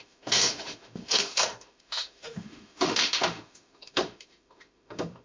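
Handling noises on a repair bench: a string of short knocks, clatters and rustles, about eight separate bursts, as things are picked up and moved about.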